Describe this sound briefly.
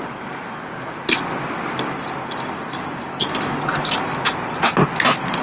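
Leather multitool sheath being handled: light taps and rustles as a plastic bit holder is slid into a pocket.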